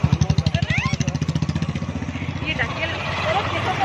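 A small motor vehicle's engine running nearby with a fast, even chug, loud at first and fading about two and a half seconds in, with voices over it.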